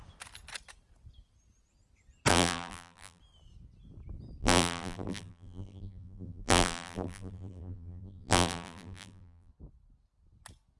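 Henry side-gate lever-action .30-30 rifle firing four shots about two seconds apart. Each shot is followed by a few quick metallic clicks as the lever is worked.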